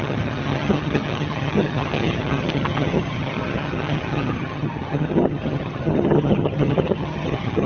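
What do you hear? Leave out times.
A vehicle travelling along a rough dirt road, its engine running with an uneven noise that rises and falls throughout.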